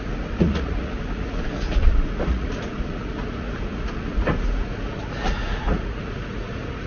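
Freemotion elliptical trainer being stepped onto and pedalled: a low mechanical rumble from the machine with irregular knocks and clunks, the loudest about two seconds in.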